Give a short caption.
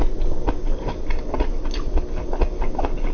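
Close-miked chewing and biting of food, with wet mouth sounds and crunching, in a steady run of small clicks.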